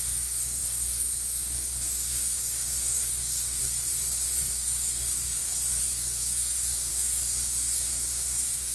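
Closed-cell spray foam gun hissing steadily and loudly, with a low hum underneath; it fades out near the end.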